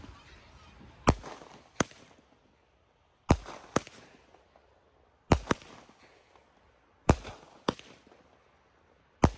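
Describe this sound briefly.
Consumer firework cake, the 'Addicted to Willows' willow cake, firing its shots one after another.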